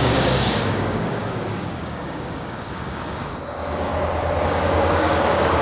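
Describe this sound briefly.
Diesel engine of a Tatra 815 fire truck running loud as the heavy truck drives close past.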